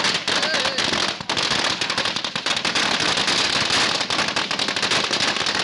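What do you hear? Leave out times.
A long string of firecrackers going off in rapid, continuous bangs.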